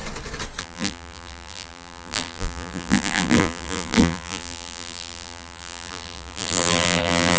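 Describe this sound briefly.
A cardboard box being handled and opened close up: the cardboard rubs and scrapes.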